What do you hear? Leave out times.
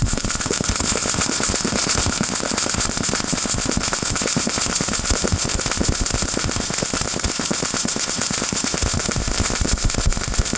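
Small Scammell stationary engine running, with a rapid, even firing beat.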